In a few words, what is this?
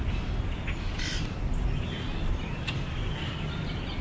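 grackle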